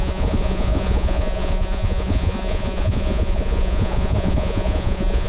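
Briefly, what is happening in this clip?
Express passenger train running at speed, heard from an open coach doorway: a steady rumble of wheels on the rails with a constant hum.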